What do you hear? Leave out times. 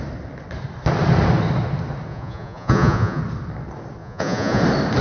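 Volleyball being hit back and forth in a passing and hitting drill.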